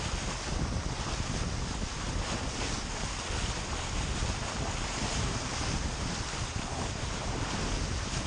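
Wind buffeting the microphone over the steady rush and hiss of water along the hull of an RS400 sailing dinghy sailing fast downwind, with spray off the bow.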